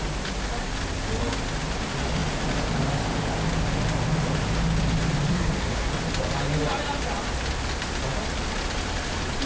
Ambiance - Axat, France - field recording - country
Recorded with a Zoom H4n. Quiet atmosphere in this country side place. Beauty of the rain, the moon and spoken words far away...
11 June 2014, 23:58